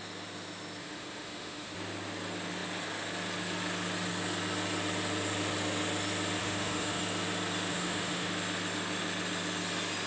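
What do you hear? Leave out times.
Wood-Mizer portable band sawmill running, its engine a steady drone as the band blade saws a board off an oak cant.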